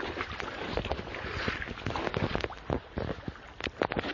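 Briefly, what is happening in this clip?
Footsteps over rocks and leaf litter beside a shallow brook: irregular crunches and knocks, with the brook's water running behind them.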